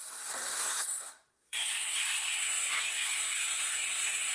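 Cordless drill boring out a stripped, rusted bolt hole in a motorcycle bracket for about a second and a half. After a brief gap, a small grinder with an abrasive disc runs steadily with a high whine, grinding back the metal around the hole before it is welded shut.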